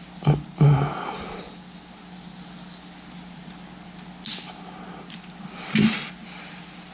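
Sharp clicks and knocks from fitting wire ends into a small lever-type wire connector at a metal wall back box, four in all: two close together near the start, then a sharper one a little past halfway and another about a second and a half later. A steady low hum runs underneath.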